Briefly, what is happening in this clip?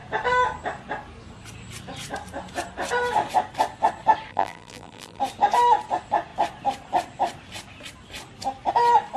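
A hen clucking in several bouts of rapid clucks.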